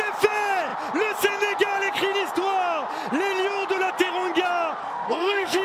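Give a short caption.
Excited shouting in celebration of the winning penalty.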